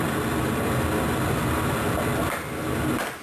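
Steady room background noise, an even fan-like hum and hiss, dropping away a little before the end.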